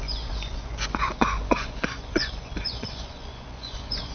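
A bird calling again and again with short falling chirps, over a run of sharp clicks around the middle and a low steady rumble.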